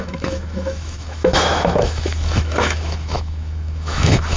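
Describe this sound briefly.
Concrete pavers being handled and stacked, a series of irregular knocks and thunks of block against block.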